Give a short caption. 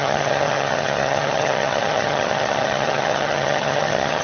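UHF vibrating gold concentrator table running: a steady machine hum with water washing across the deck.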